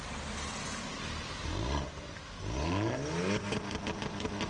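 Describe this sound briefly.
Hyundai i20 N's turbocharged four-cylinder engine through a Milltek Sport downpipe and cat-back exhaust, accelerating hard in repeated rising surges.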